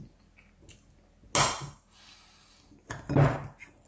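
Metal spoon knocking against a ceramic bowl twice, about two seconds apart, while scooping rice, each clink loud and dying away quickly.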